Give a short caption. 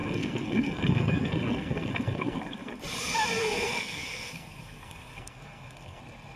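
Scuba regulator breathing heard underwater.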